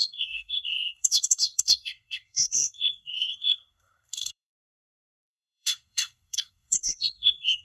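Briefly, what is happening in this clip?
Male hill blue flycatcher (tledekan gunung, sulingan) singing vigorously. Phrase after phrase of fast, high, fluttering whistles are mixed with sharp clicks.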